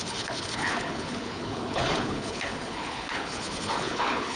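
A wheel brush scrubbing a wet alloy wheel, with a few sharp knocks as it strikes the rim and spokes, over a steady hiss.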